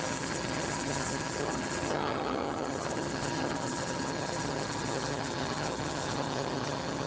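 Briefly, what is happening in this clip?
Heavy construction machinery engine running steadily, a loud drone with a few fixed tones in it, changing abruptly a few times.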